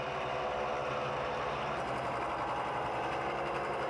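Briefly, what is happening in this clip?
Milling machine's face-mill cutter taking a steady cut across a welded steel bar, the power feed moving the table: a continuous machining whine and chatter whose tone shifts a few times as the cut goes on.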